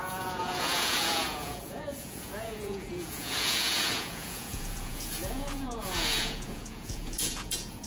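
Fabric curtain swishing as it is pulled open along its track, in several hissing pulls a couple of seconds apart, with a couple of sharp clicks near the end.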